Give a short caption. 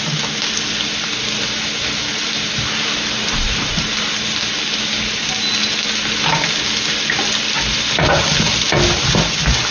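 Diced onion and garlic sizzling in melted butter in a nonstick wok.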